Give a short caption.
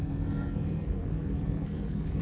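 Steady low background hum and rumble of room noise, with a couple of faint clicks.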